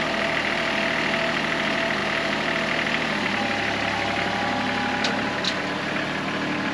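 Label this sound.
tractor engine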